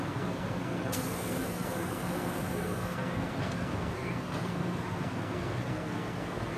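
Hong Kong MTR M-Train standing at the platform, its equipment humming steadily, with a hiss of air about a second in that lasts around two seconds, followed by a couple of faint clicks.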